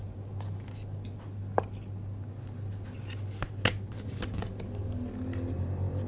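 Tarot cards being handled and laid down by hand: a few sharp card snaps and taps, spaced a second or two apart, over a faint steady low hum.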